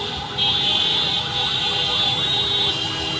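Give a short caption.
Vehicle horns honking over and over, some held and some in short blasts, over busy street traffic and engine noise.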